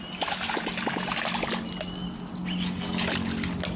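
Topwater lure being twitched across the water surface, a run of small clicks and splashes, over a steady low hum from the boat's electric trolling motor.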